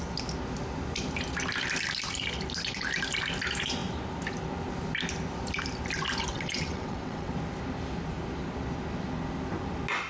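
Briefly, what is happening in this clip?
Pineapple juice poured from a can into a slow cooker's stoneware insert over a ham, splashing and dripping in several pours.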